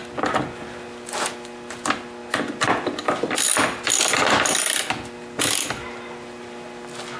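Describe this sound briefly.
Socket ratchet clicking in short, irregular bursts as the chainsaw's two bar nuts are tightened down.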